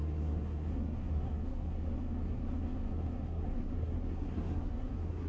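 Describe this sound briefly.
1973 VW SP2's air-cooled flat-four, running on dual 40 carburettors through a stainless exhaust, heard from inside the cabin while driving.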